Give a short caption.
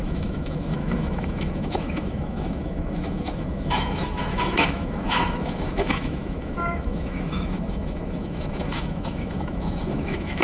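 Small curved knife paring the skin off a ripe papaya: a run of soft, faint scraping and slicing strokes, with a few sharp clicks, the loudest one late on.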